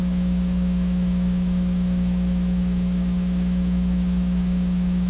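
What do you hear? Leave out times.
Steady electrical hum: a constant low tone with a fainter pulsing buzz beneath it, unchanging throughout.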